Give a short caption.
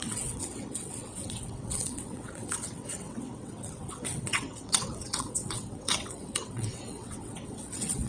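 Eating a burger: a bite and chewing with mouth clicks, while the burger's paper wrapper crinkles in the hands.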